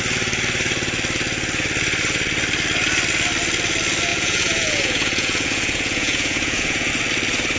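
A small engine running steadily at an even, rapid putter, unchanged throughout.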